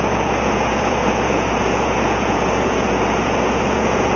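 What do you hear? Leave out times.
Light piston aircraft's engine and propeller droning steadily, heard inside the cockpit on final approach.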